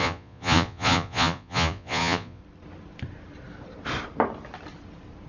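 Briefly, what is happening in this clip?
Power drill boring holes in wood with a 17/64-inch bit. There are two holes.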